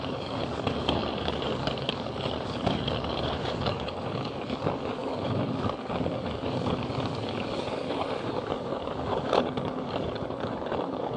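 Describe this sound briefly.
Plarail toy train's battery motor running and its wheels rattling along plastic track, heard close up from the camera car riding on the train: a steady rattle with frequent small clicks at the rail joints.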